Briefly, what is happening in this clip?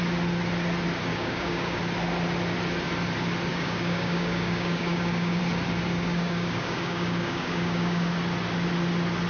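Subway train of the R211 type, its electrical equipment giving a steady hum while it stands.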